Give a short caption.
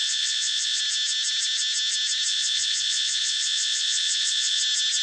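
Night chorus of cicadas: a steady, dense, high-pitched shrill with a fast, even pulsing texture.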